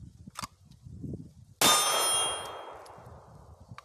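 A single shot from a Smith & Wesson M&P9 M2.0 compact 9mm pistol, fired from a holster draw, comes a little under two seconds in. A steel target rings after it as the sound fades away over about two seconds.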